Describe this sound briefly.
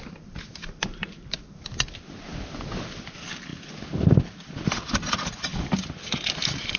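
Plastic food pots and their wrapping being handled, torn and peeled open: scattered crinkles and sharp clicks.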